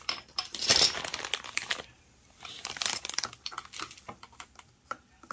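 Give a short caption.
Plastic bags and packaging of craft supplies crinkling as they are rummaged through. It comes in irregular bursts.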